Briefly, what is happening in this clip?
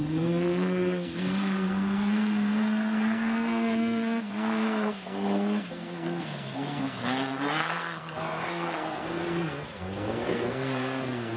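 Formula Offroad buggy engines revving hard. The pitch climbs and drops again and again as the wheels spin in loose dirt on a steep hill climb.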